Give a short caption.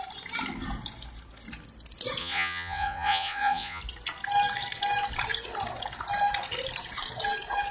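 Water splashing and pattering as the stream from a mini submersible fountain pump falls back into a basin and bucket of water. The stream runs steadily.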